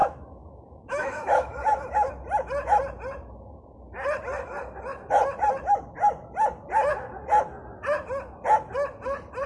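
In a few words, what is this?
dog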